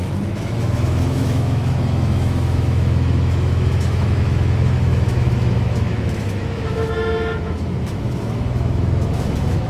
Montreal: Ave du Parc: Beaubien to Bernard (bus) - Ave du Parc: Beaubien to Bernard (bus)
equipment used: zoom h2
I sat on a bus that squeaked like crazy.